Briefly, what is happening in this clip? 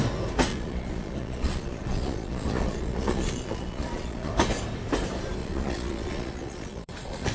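Wheels of a moving passenger train clattering over rail joints and points, with steady running rumble and wind noise at the open side of the coach.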